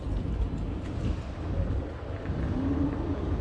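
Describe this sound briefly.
Wind buffeting the microphone and road noise while riding an electric unicycle at speed: a steady low rumble.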